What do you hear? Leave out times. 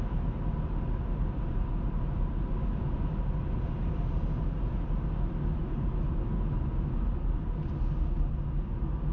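Car driving on an open road: a steady low rumble of tyres and engine, with a faint steady whine.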